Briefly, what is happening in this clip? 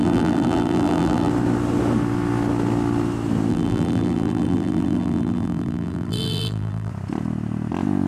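Honda Grom's 125 cc single-cylinder four-stroke engine cruising, with wind hiss on the helmet microphone.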